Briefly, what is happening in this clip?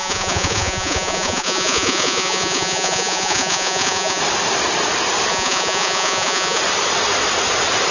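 Large waterfall pouring, heard from right beside it: a steady, loud rush of falling water.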